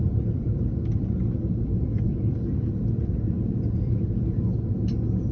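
Steady low rumble inside the cabin of an Airbus A330 as it taxis after landing, its engines running at idle and its wheels rolling on the taxiway, with a few faint clicks.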